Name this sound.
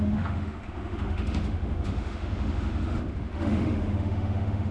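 ATV engine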